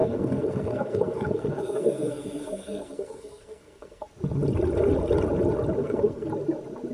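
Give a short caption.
Scuba regulator breathing recorded underwater.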